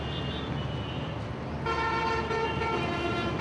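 A steady low hum, then about halfway in a loud held horn-like tone with several overtones, lasting about two seconds.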